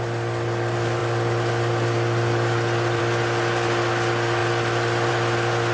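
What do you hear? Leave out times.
Motorboat engine running at a constant speed, a steady drone with a fixed low hum and a higher steady tone over it.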